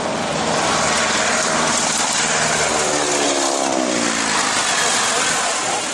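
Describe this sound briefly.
Boeing Stearman biplane's radial engine and propeller growing louder as the aircraft flies low overhead.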